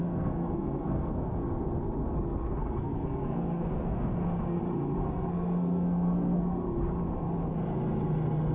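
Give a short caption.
Electric go-kart's motor whining as it drives around the track.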